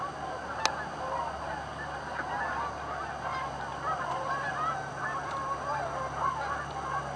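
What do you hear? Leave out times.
A large mixed flock of swans, geese and ducks calling all at once: a dense, continuous chorus of overlapping honks and calls.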